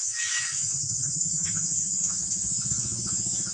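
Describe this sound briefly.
Steady high-pitched insect chorus, an even hiss that never lets up, with a low hum beneath and a few faint clicks.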